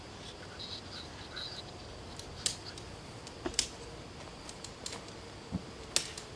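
Plastic tent clips snapping onto aluminium tent poles: about half a dozen sharp clicks, scattered from around two and a half seconds in, the loudest about three and a half and six seconds in.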